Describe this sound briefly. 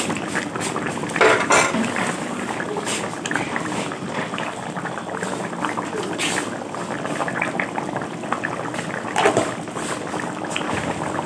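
Tomato fish curry bubbling at a rolling boil in a kadhai, a steady bubbling hiss. A few short sharp knocks cut in.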